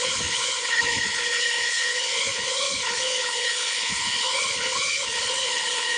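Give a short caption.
Small coaxial copter's electric motors and propellers whining steadily in hover.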